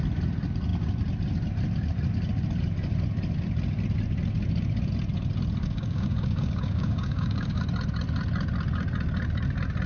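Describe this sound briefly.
Hot-rod and classic-car engines running at a slow crawl with a steady low exhaust rumble, among them a rat-rod pickup with an exposed engine and side-mounted exhaust pipes.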